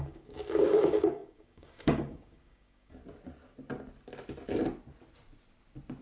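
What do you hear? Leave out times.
Handling noise as the box files of a model railway layout are moved and set back in place: irregular knocks, rubbing and scraping.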